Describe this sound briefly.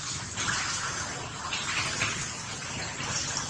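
Shallow muddy water splashing and sloshing as a macaque paws and moves about in it.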